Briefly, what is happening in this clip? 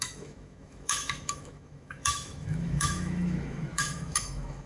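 Metal spoon clinking against a small glass bowl of dipping sauce while scooping: a series of sharp, irregularly spaced clinks, each ringing briefly.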